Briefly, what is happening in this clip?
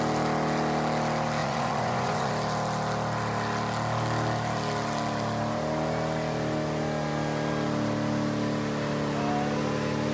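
Mud truck's engine running hard at a steady pitch as its big tires churn through a long water-filled mud pit, with the hiss and splash of thrown mud and water underneath.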